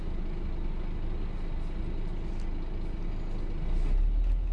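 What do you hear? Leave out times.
Scania OmniCity N230UD double-decker bus heard from the upper deck.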